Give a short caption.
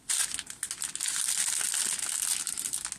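Thin plastic packaging crinkling and crackling as it is handled.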